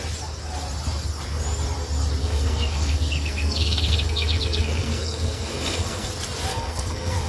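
Honeybees buzzing at flowering coffee blossoms, with a bird singing a short rapid trill about three and a half seconds in, over a steady low rumble.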